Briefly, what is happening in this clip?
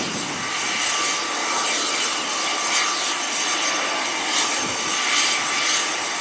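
Aircraft engines on approach to a runway.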